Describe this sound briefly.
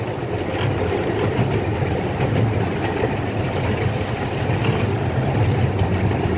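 Steam whistle of a miniature live-steam locomotive sounding a chord of several tones in long blasts.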